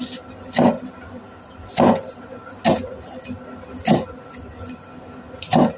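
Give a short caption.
Broad-bladed kitchen knife chopping a green vegetable on a wooden chopping board.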